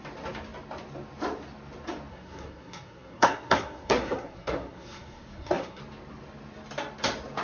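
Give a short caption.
Plastic bonnet of a Kubota BX2370 compact tractor being worked onto the front of the tractor by hand.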